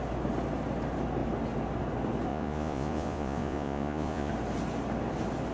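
Shinkansen bullet train running steadily, heard from inside the passenger cabin as it rolls along the platform on arrival at the station, with a constant low hum and one short click right at the start.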